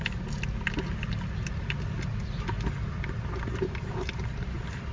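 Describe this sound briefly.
Eleven-day-old Shiba Inu puppies suckling at their mother.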